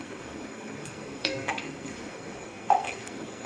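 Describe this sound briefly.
A metal spoon clinking and tapping against the rim of a metal cooking pot as ghee is spooned onto layered biryani rice.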